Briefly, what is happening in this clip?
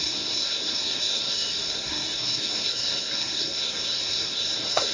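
Crickets chirring steadily in the background.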